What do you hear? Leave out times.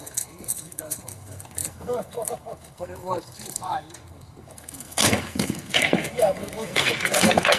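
Rattan swords striking shields, helmets and armor in SCA heavy-weapons combat.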